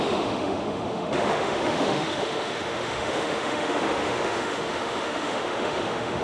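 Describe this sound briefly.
Small sea waves washing in and out on a slipway and rocky shore.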